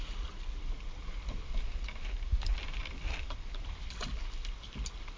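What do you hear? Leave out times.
Water lapping and sloshing around a kayak over a low steady rumble, with scattered small clicks and taps from pliers and line as a small fish is unhooked.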